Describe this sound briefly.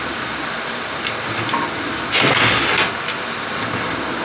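Short knocks and clinks of tableware as sliced cucumber and a tomato are set out on a plate.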